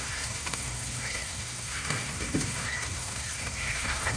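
Mackerel scad sizzling on a grill grate over hot charcoal: a steady hiss with scattered faint crackles.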